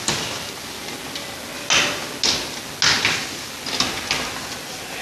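Plastic packet crinkling as it is handled, with a few sharp crackles at irregular intervals.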